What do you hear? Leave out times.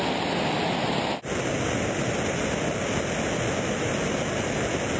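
Steady, loud rushing noise of a plane in flight: airflow and engine blended into one even roar with no distinct engine note.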